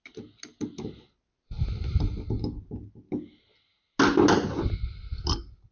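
A metal small-engine carburetor being handled and taken apart on a paper-towel-covered bench: a few light clicks, a stretch of rustling and scraping, then a louder sharp knock of metal parts about four and a half seconds in, and one last click.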